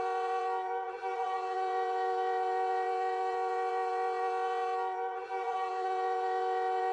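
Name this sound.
goal horn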